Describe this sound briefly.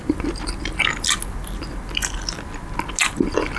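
Close-miked chewing and crunching of roasted pigeon and rice, with many irregular sharp mouth clicks and crackles.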